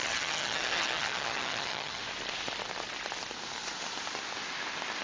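Steady rushing of heavy muddy floodwater flowing over a flooded road, a little louder in the first second or so.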